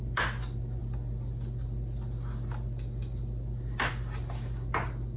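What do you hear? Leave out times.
Kitchen knife slicing a banana on a plastic cutting board.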